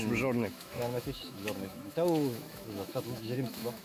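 A man's voice in short, indistinct phrases, talking or humming, with a low droning quality.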